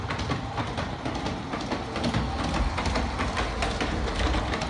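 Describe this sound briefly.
Toy train running around its floor track, its wheels clicking rapidly and steadily over the rails and joints with a steady mechanical hum underneath.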